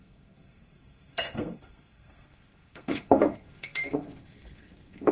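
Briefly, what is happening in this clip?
Scattered clinks and knocks of glass jars, ceramic bowls and tins being picked up and set down on a wooden worktable, about ten separate handlings.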